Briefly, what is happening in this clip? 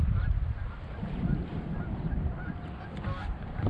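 Geese honking, many short calls repeating over one another, over a low rumble of wind on the microphone.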